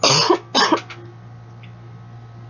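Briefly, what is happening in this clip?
A person coughing.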